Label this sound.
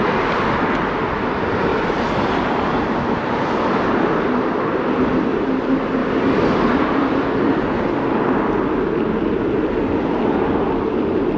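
wind noise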